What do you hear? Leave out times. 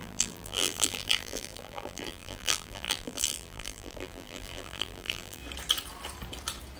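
Close-up eating sounds: chopsticks clicking against a bowl and wet biting and chewing of a large sauce-covered piece of meat.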